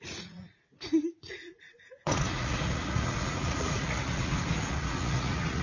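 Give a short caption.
A cat yowling in four short, strained calls.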